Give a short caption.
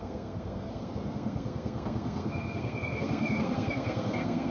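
Honda Amaze sedan driving past at low speed.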